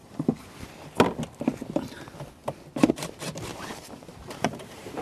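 Scattered clicks and knocks of hands working the plastic air-intake housing and its clips under a pickup's hood, loosening the intake to get at the spark plugs.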